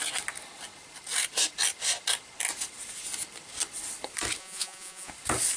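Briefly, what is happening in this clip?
Scissors snipping into card stock in quick runs of short cuts, trimming small glue tabs, with paper rubbing and rustling between cuts.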